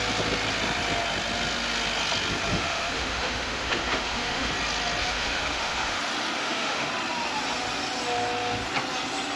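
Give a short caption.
Hydraulic excavator's diesel engine running steadily under digging load, its note rising and falling in pitch as the arm and bucket work. A few sharp knocks come as the bucket strikes stones in the ground.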